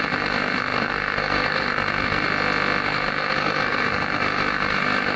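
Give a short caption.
Aquarium filter running: a steady hum and hiss of water and air that does not change.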